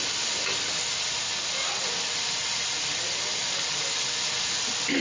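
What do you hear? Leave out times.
Chicken, broccoli and green beans stir-frying in a pot: a steady sizzle, with a wooden spatula knocking and scraping against the pot a dozen or so times at uneven intervals.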